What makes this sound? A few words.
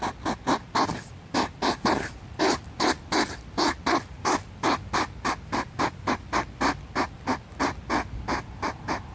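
hedgehog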